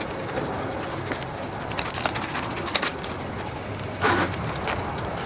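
Plastic protective film and a plastic wing cuff being handled: a run of small crackles and rustles, with a louder rustle about three and a half seconds in.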